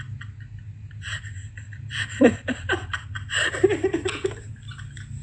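Two men laughing in breathy, broken bursts of giggling, loudest around two and three and a half seconds in.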